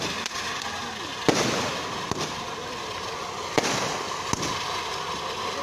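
A large ground spark firework, a sudarshan chakra, spraying sparks with a steady rushing hiss, broken by a few sharp cracks.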